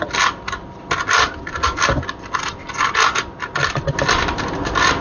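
Crazy 3x3x3 Mercury plastic puzzle cube having its layers turned by hand: a run of irregular clicks and scrapes, a few a second.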